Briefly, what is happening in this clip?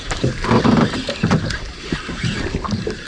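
Water lapping against the hull of a small boat.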